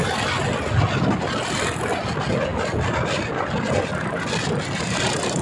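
1974 Triumph Trophy 500's parallel-twin motorcycle engine running steadily, mixed with a dense, even rushing noise.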